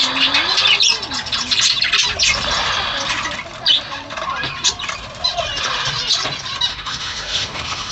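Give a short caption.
A flock of budgerigars chattering, with many short squawks and chirps overlapping.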